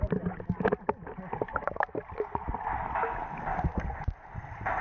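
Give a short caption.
Muffled underwater sound of a swimming pool through a GoPro's waterproof housing: water churning and gurgling around the camera as people move and kick in the pool.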